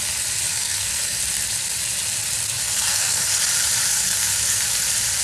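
Boneless chicken pieces sizzling as they fry in hot olive oil with ginger-garlic paste: a steady hiss, a little louder from about two and a half seconds in.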